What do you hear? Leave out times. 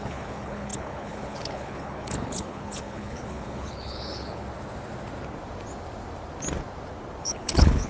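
Small wild birds calling with scattered short, high chirps and two longer buzzy notes.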